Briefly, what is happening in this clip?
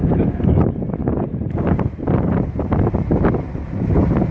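Steady low rumble of a car ferry's engines as it comes alongside the dock.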